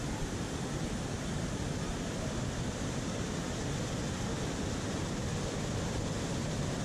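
Waterfall: white water cascading over rocks, a steady loud rushing close by.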